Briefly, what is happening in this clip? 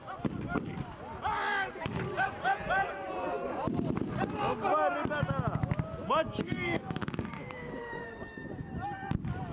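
Scattered blank rifle shots cracking at irregular intervals, mixed with many men shouting.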